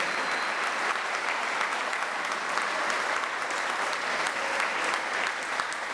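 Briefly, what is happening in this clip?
Audience applauding: many hands clapping in a dense, steady patter that holds at an even level.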